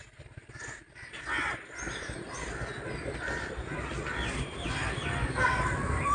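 Several birds calling over one another in quick, overlapping calls, growing busier later, with a loud rising call near the end.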